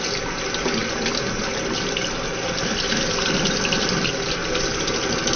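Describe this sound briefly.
Tap water running steadily onto a gloved hand and splashing into a stainless steel sink, slowly getting a little louder.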